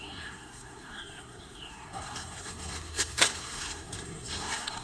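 Birds chirping in short stepped phrases, then fresh banana leaves rustling and crackling as they are handled, with two sharp snaps about three and a half seconds in, the loudest sound.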